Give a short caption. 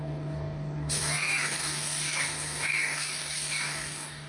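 Steady machine hum of an Okuma LB3000 EXII lathe cell being loaded by a robot arm.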